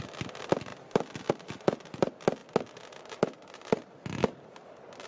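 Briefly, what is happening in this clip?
Compound fireworks cake firing its finale.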